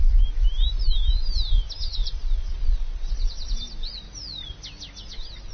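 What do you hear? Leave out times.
Several small birds chirping and trilling, with quick rising and falling whistled notes, over an uneven low rumble.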